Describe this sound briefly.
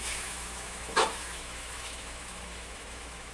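Metal slotted spoon stirring taro leaves simmering in coconut milk in an aluminium wok, over a steady sizzle. The spoon scrapes and knocks sharply against the pan several times.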